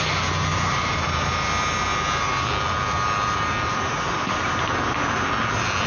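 Electric hair trimmer running steadily while shaving a man's head down to stubble, a constant hum with one brief click about four and a half seconds in.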